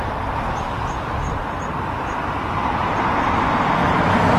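Jet airliner on final approach: its engines make a broad, even rush that grows steadily louder as the aircraft nears.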